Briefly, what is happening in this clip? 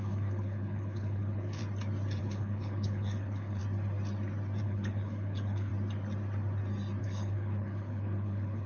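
Close-up eating sounds: chewing and small mouth clicks.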